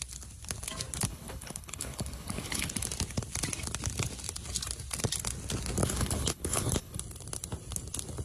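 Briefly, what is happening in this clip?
Small kindling fire crackling in a titanium folding box stove.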